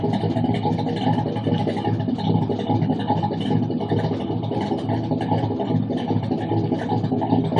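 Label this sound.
truck engine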